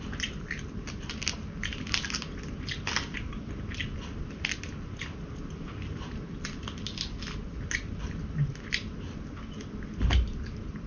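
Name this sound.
chewing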